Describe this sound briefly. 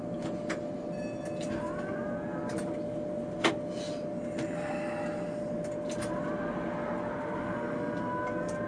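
Tatra K2P tram heard from inside the cab: a steady whining hum, with three rising whines from the electric traction equipment as the tram pulls forward.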